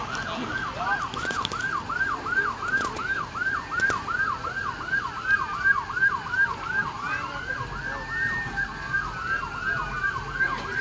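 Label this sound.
siren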